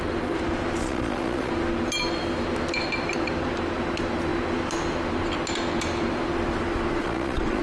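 Steel hand tool clinking against the boring mill's spindle and face mill: several sharp, ringing metallic clinks at irregular intervals over a steady machine hum.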